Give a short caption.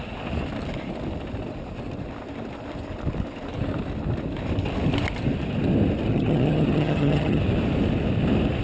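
Wind buffeting the microphone and the tyres of an Ibis Mojo mountain bike rolling over a dry dirt trail on a descent.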